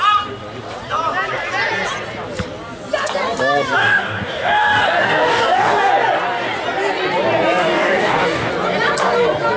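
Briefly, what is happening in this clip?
Many overlapping voices of spectators and players at a football pitch.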